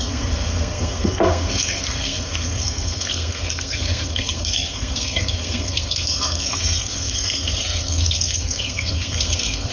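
Kingfish pieces shallow-frying in hot oil in a frying pan: a steady sizzle full of fine crackles. One brief louder knock comes about a second in.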